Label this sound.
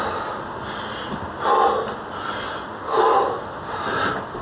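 breathing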